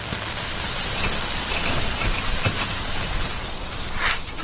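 Meat sizzling on a hot asado grill: a loud, dense sizzle that builds in over the first second, with a couple of sharp fat pops in the second half.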